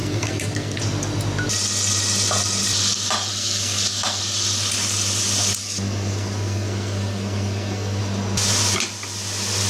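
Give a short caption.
Kitchen work sounds.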